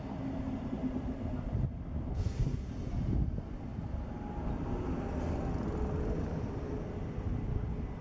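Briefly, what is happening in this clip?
Thameslink Class 319 electric multiple unit running past along the platform, its wheels rumbling steadily on the track.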